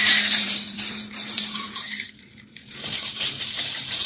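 The extended blade of a tape measure rattling and scraping as it is dragged and flexed across a carpet, with a short lull a little past halfway.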